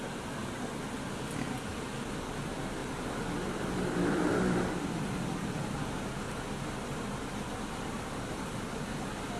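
Steady rumble of a Suzuki Dzire idling while parked, heard inside its closed cabin, with faint muffled voices from outside swelling briefly around three and a half to four and a half seconds in.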